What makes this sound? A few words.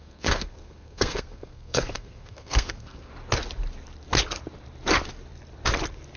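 footsteps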